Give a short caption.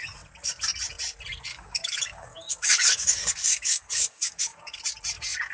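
A flock of budgerigars chattering and chirping, with spells of fast ticking chatter and short whistles, and wings fluttering now and then.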